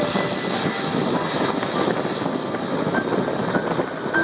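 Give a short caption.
Twin-engine turboprop airplane at takeoff power, a steady noisy roar of engines and propellers as it rolls down the runway and lifts off.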